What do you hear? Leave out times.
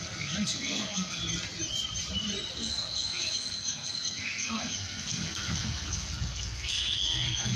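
Birds chirping over a low outdoor background rumble.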